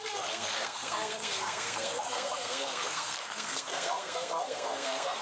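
Shallow river water splashing and churning as a shoal of fish moves at the surface, under indistinct voices talking, with a laugh near the end.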